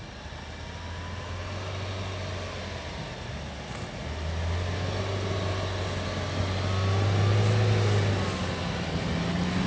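UAZ Patriot engine pulling hard in deep snow, a steady low drone that grows louder as the SUV approaches, with the engine note shifting near the end as it bogs down.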